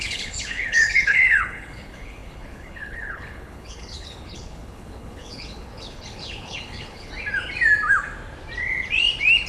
Diraki, Srdoci, blacbirds
Blackbirds, summer time.
recording setup: M/S(Sony stereo condenser via Sony MD @ 44100KHz 16Bit